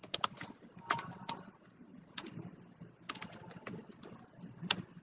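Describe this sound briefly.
Computer keyboard being typed on.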